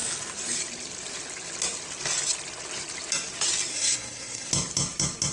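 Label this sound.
frying pan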